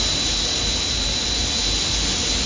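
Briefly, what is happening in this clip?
Puffed-snack extruder line running: a loud, steady machine noise with a constant high whine and a low rhythmic throb underneath.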